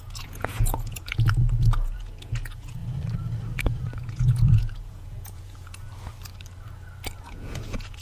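Gum chewing: wet smacks and clicks of the mouth, with a few heavier low thumps between about a half and four and a half seconds in.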